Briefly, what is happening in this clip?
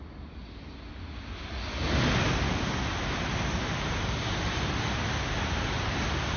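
E5 Hayabusa and E6 Komachi Shinkansen trainset passing through at high speed.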